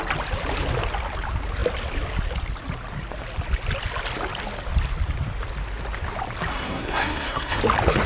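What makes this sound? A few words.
river water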